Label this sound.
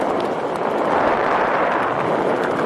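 wind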